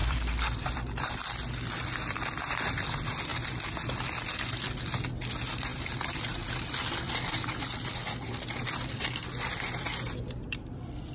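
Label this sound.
aluminium foil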